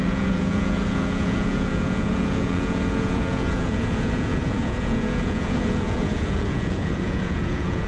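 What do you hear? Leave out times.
Two-stroke engine of a 2023 Ski-Doo MXZ Blizzard snowmobile running at trail speed, its pitch wavering up and down with the throttle.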